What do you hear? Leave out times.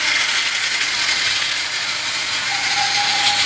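Battery-powered TrackMaster toy trains running on plastic track: the small electric motors and gearboxes whir and rattle steadily.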